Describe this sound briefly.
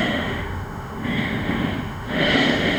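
A person's slow, faint breathing while holding a seated forward bend in yoga.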